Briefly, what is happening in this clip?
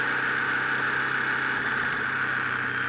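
Motorcycle engine running under way, its pitch falling and rising several times, over a steady rushing wind and road noise.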